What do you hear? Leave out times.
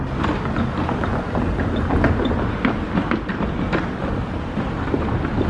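Kintetsu Kyoto Line train running past close by: a loud rumble with rattling and clicking from the wheels and car body.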